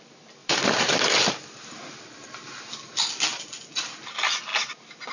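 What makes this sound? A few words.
tableware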